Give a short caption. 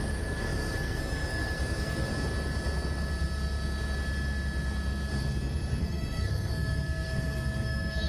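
Helicopter running, heard from inside the cabin: a fast, steady rotor beat under a steady high engine whine.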